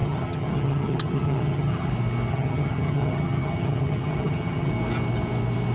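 Steady mechanical hum from running machinery: a low drone with a faint high whine held over it. A light click about a second in.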